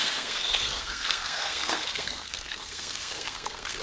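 Water splashing and churning as a person plunges into an inflatable pool, loudest at the start, then sloshing and trickling as the water settles.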